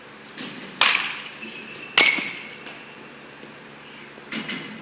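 Two sharp cracks of baseballs struck by bats in the batting cages, about a second apart, the second with a short metallic ring; a few fainter knocks of balls around them.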